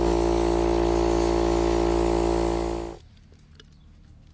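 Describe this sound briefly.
Smittybilt 12V portable tire air compressor running with a steady, even hum.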